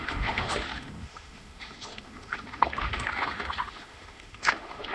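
Canoe paddling through choppy water: paddle strokes and water splashing against the hull, with wind buffeting the microphone.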